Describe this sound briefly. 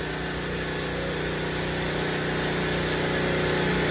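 Pressure washer running steadily, a motor drone together with the spray of the water jet on a fibreglass boat floor.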